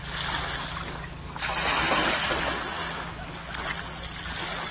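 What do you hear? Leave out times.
Small waves washing onto the beach of a calm sea.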